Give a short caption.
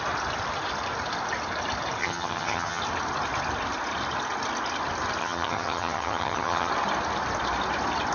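Water running steadily into a koi pond.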